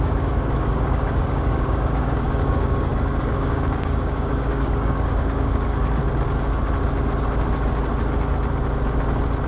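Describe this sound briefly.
Cabin noise of a Robinson R44 helicopter in flight: the piston engine and rotors running with a steady, unbroken drone as it descends to land.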